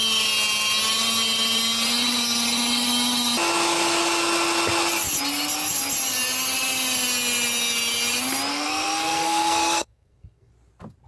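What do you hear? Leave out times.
Handheld rotary tool with a thin cut-off disc cutting a rusty steel strip, its motor whine dipping in pitch as the disc bites.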